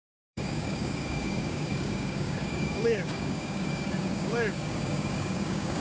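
Steady jet aircraft whine, a high tone over a low hum, cutting in abruptly about half a second in. Two short vocal sounds come around the middle.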